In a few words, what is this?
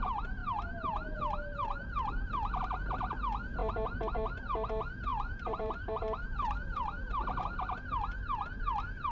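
siren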